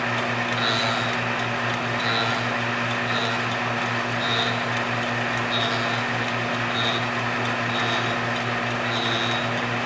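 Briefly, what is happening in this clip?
Belt-driven fly cutter on a rose engine ornamental lathe spinning with a steady motor hum while it cuts flutes into ash.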